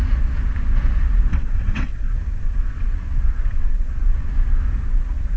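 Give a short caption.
Mountain bike riding down a rough dirt track: a steady low rumble from the knobby tyres on dirt and wind on the camera's microphone, with the bike rattling.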